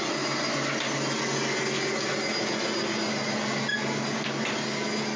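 A steady low machinery hum with two steady low tones, typical of ventilation or air-handling running, with a few light clicks about one, four and four and a half seconds in.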